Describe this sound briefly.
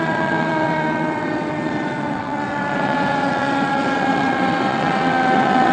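Responding fire trucks' sirens wailing in long, slowly falling tones over the rumble of truck engines.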